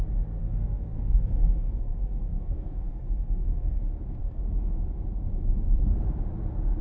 interior of mooving car engine
Sound of mooving car engine recorded by the driver